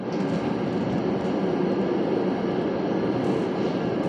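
Steady rumble of an RTD N Line electric commuter train running along the track, heard from inside the passenger car.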